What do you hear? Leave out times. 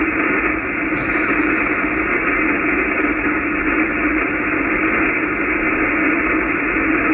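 80 m band noise from an Icom IC-746PRO HF transceiver receiving in lower sideband: a steady hiss with no station talking, dull and cut off above the voice range by the sideband filter.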